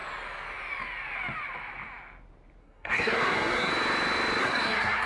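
Two bursts of an electric starter spinning the K&B .91 glow engine in a Byron ducted-fan unit. The first fades off about two seconds in, and after a short pause a louder second burst comes with a whine that rises and then holds steady. The engine is being cranked but does not catch.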